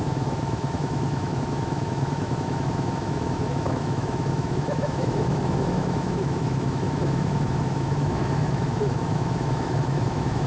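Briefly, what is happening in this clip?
Honda CRF single-cylinder four-stroke dirt bike engine idling steadily.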